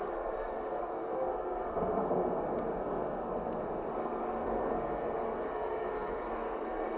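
The rotating dome of the 4-meter Blanco telescope turning, a steady mechanical rumble with a low hum, swelling slightly about one and a half seconds in.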